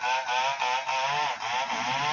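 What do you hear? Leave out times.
Caterpillar motor grader's diesel engine running steadily as the machine works a gravel road bed and drives back toward the camera. Its note wavers up and down.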